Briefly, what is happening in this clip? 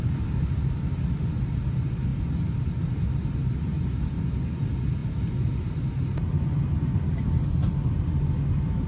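Airliner cabin noise during the descent: a steady low rumble of the jet engines and rushing air, heard inside the passenger cabin, with a faint steady whine over it.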